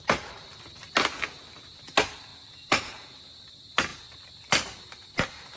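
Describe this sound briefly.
Bamboo being chopped with a blade.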